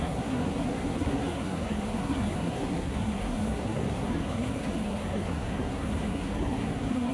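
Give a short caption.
Fire trucks' diesel engines running steadily, a loud constant drone with a low hum.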